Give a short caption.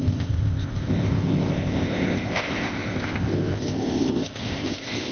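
Dirt bike engine running and revving, the pitch shifting up and down as the throttle is worked.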